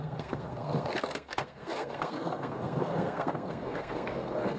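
Skateboard wheels rolling on concrete pavement in a steady rumble, with several sharp clacks of the board striking the ground, a few about a second and a half to two seconds in and more near the end.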